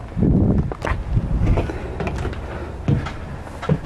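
Footsteps and a few knocks as someone climbs the entry steps into a travel trailer. A heavy step lands about half a second in, and lighter knocks follow about a second in and near the end.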